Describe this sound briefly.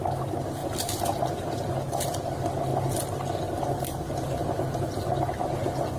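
Chicken gravy bubbling gently at the boil in a pot.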